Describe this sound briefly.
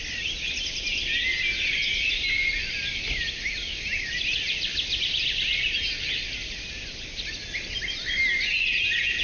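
Small songbirds singing, with many overlapping chirps and quick trills, over a steady low rumble and a constant high hiss.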